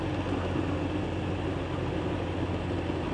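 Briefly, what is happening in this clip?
Yamaha YZF 1000cc inline-four motorcycle engine running at a steady cruise, with wind and road noise on the bike's camera microphone.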